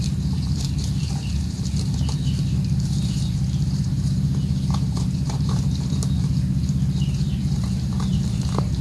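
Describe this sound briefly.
Wild baby rabbits shifting and scratching in dry hay in a cardboard box: faint scattered rustles and small scratching taps over a steady low hum.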